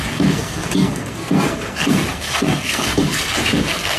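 Steel plastering trowel stroking wet cement render onto a concrete column edge: short wet scraping strokes in an even rhythm, about two a second.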